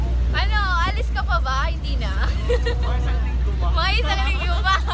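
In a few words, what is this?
jeepney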